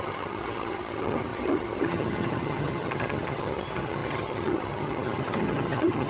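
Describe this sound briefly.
Open safari vehicle driving slowly along a rough dirt track: a steady engine hum with road and body noise.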